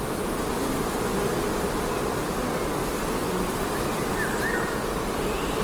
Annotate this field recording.
strange bee-garden found in the wilderness: many beehives made in one carriage